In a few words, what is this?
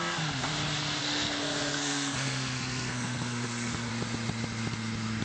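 motorcycle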